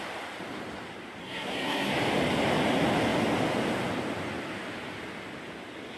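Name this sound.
sea waves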